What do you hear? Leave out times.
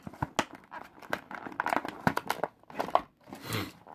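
Clear plastic blister packs crinkling, crackling and snapping as they are cut with a box cutter and torn open by hand, in irregular bursts.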